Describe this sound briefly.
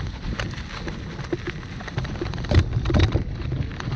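Mountain bike rolling fast downhill over a rough, rutted rock-and-dirt trail: tyres crackling over grit.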